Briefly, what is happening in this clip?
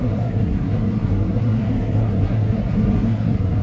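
Heavy farm machinery running steadily.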